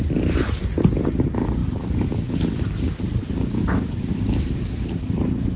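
A kitten purring steadily in a low, fast-pulsing rumble, with a few faint soft rustles.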